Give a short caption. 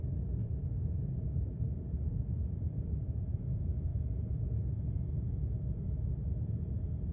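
Embraer 195's turbofan engines heard from inside the cabin.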